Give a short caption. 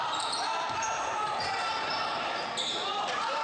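Basketball being dribbled on a hardwood gym floor during play, under a steady din of many overlapping voices from spectators and players, echoing in a large gymnasium.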